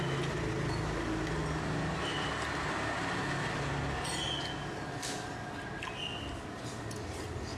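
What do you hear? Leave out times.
Road traffic passing.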